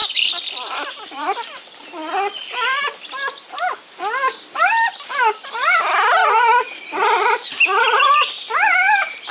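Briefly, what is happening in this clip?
Four-day-old Belgian Malinois puppies squealing and whining.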